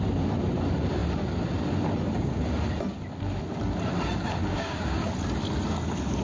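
Several heavy Hino tanker trucks driving past on a road: their diesel engines running and tyre noise, a steady, loud traffic noise.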